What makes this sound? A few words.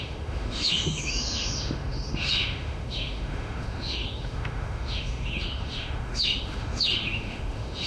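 bird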